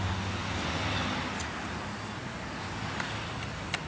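Steady low outdoor rumble, like distant traffic, with a few faint clicks of small chainsaw parts being handled.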